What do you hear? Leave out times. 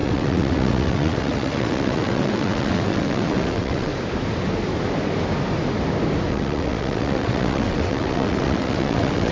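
Steady rush of wind and churned water from a passenger ferry under way.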